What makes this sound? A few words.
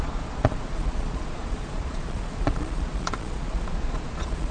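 wooden pieces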